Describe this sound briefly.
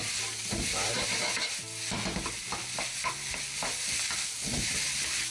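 Egg fried rice sizzling in a hot oiled nonstick pan while a wooden spatula stirs and tosses it, with frequent short scrapes and knocks of the spatula against the pan over a steady sizzle.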